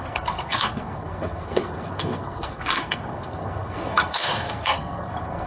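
A few sharp clicks and clinks of rifle cartridges and their box being handled on a shooting bench, with one much louder sharp crack about four seconds in and another snap just after.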